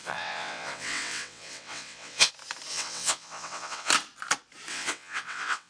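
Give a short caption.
Clear plastic takeout containers, lids and sauce cups being handled and moved on a table: a run of irregular sharp clicks and taps, with stretches of crinkling plastic.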